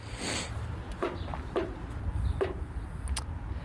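A car going by on the road: a low rumble of engine and tyre noise, with a few short clicks over it.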